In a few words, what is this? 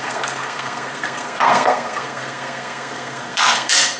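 kitchen utensils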